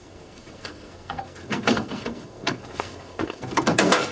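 Irregular knocks and scrapes of a hand tool working at a rusty steel bulkhead foot and chassis outrigger, in two clusters, the loudest about four seconds in.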